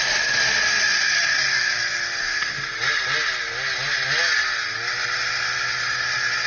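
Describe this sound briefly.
2003 Polaris RMK 800 Vertical Edge snowmobile's two-stroke twin engine running under throttle.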